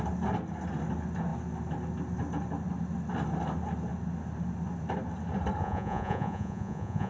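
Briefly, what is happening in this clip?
A Tata Hitachi Zaxis 220 excavator's diesel engine runs steadily as it digs, with scattered knocks and clatter from the bucket working rock and soil.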